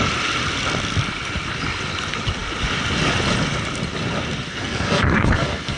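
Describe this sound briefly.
Fishing reel being cranked hard and steadily while playing a large fish on a bent rod.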